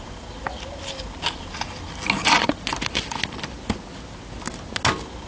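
Scattered clicks, taps and crackly rustling of a radio chassis and its parts being handled on a workbench, with one sharp, loud click about five seconds in.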